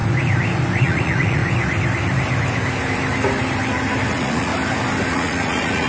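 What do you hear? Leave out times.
A steady low engine hum.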